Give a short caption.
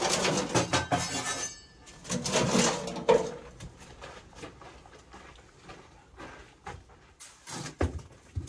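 Hand-work noise of building-site prep: scattered scrapes, clicks and knocks of tools and materials.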